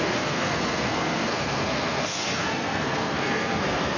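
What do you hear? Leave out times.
Steady loud rumble of a rail vehicle, such as an amusement-park ride train, running along its track with some wheel squeal.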